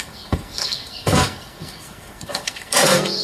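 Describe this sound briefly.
Small birds chirping over and over in short high notes, while the grill's steel cart frame is handled.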